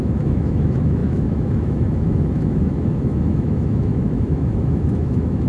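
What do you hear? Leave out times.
Steady low roar inside the cabin of an Airbus A320 in flight, heard from a window seat over the wing: engine and airflow noise.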